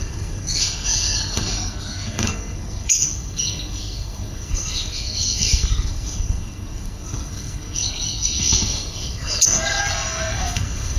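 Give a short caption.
Rosy-faced lovebirds chirping in short, high clusters, over a steady low rumble.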